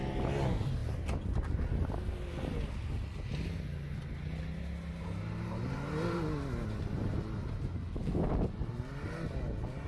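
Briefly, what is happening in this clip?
Side-by-side UTV engine revving hard, its pitch rising and falling several times as the machine slides and spins its wheels through loose sand.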